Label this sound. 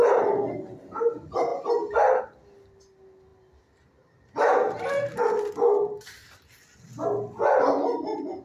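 dog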